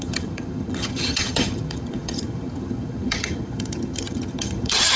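A few light clicks and taps of small screws and the sheet-metal UV cell being handled, then about five seconds in a power drill starts up with a high whine, driving a self-threading screw into the cell's metal end plate.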